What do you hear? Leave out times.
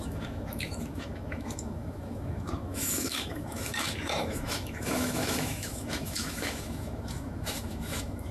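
Close-miked, faint chewing and crunching of crisp vegetable side dishes, with small clicks of chopsticks against bowls.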